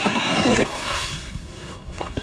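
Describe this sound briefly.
StrikeMaster battery-powered ice auger drilling through lake ice, its motor running with a steady whine.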